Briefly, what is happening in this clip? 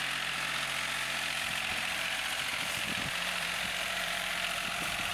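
Compact tractor's engine running as the tractor drives around, its engine speed stepping up and down several times.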